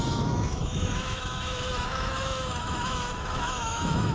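Zip-line trolley pulleys running along the steel cable, a steady whine with two pitches that waver near the end, over a low rush of wind buffeting the camera microphone.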